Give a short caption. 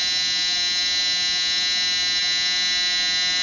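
A 180 Hz saw wave played by a Bluetooth speaker sealed in a vacuum chamber, picked up by a microphone inside the chamber at air pressure near that of the summit of Mount Everest while air is slowly let back in. It is a steady buzzing tone whose upper overtones are stronger than its low pitch.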